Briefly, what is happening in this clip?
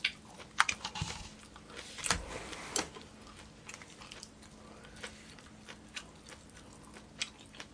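Close-miked eating sounds: chewing and slurping hot yukgaejang (spicy beef soup) with noodles and meat.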